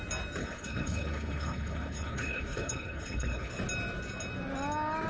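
Miniature amusement-park train ride running on its track: a low rumble that swells and fades, with a thin steady ringing tone above it. A voice rises and falls near the end.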